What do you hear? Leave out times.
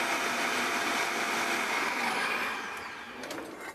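Electric food processor running, its blade chopping mango chunks and habanero peppers down into a puree.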